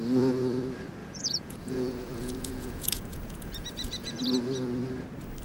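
A dove cooing three times in drawn-out phrases, with small birds chirping high above it and a quick run of chirps about three and a half seconds in.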